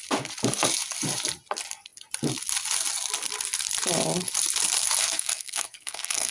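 Clear plastic packet crinkling and rustling in the hands as it is opened, in quick, irregular crackles.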